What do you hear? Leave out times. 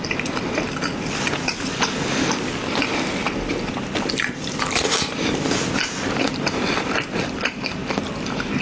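Chewing and biting into fried shrimp in glutinous-rice batter with sweet-and-sour sauce, close to the microphone: a steady run of small wet crunches and mouth clicks.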